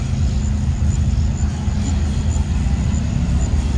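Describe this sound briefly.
A steady low rumble, with a faint, even high ticking over it and a few brief high chirps.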